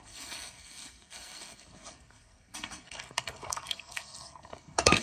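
A plastic bag rustling, then hands splashing and turning cut pieces of fish in a plastic basin of water, with dripping and small splashes that get louder near the end.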